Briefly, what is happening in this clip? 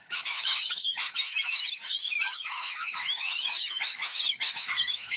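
A large flock of rainbow lorikeets screeching and chattering all at once while feeding, a loud, dense, unbroken din with only momentary dips.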